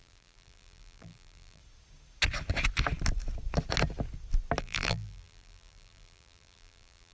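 A rapid run of knocks and rattling on the clear plastic canoe, lasting about three seconds and starting about two seconds in.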